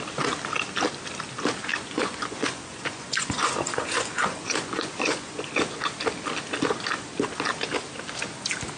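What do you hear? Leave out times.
A person chewing crunchy papaya salad up close to the microphone.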